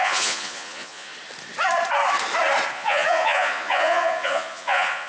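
Rabbit hounds baying while running a rabbit on the trail: a short bay right at the start, a pause of over a second, then a run of short bays about two a second.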